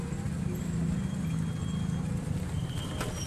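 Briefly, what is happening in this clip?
Loud, steady road and traffic noise from riding in a bicycle pedicab over a rough street.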